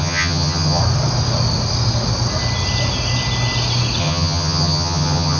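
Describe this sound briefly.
Crickets chirping steadily in a high, continuous band over a low steady hum, with a couple of faint knocks.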